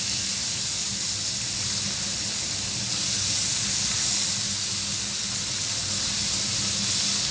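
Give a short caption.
Marinated queenfish fillets sizzling steadily on a hot ridged grill pan.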